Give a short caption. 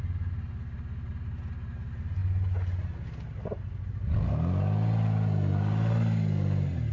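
Off-road 4x4 pickup's engine running low and steady as it crawls up a steep slope.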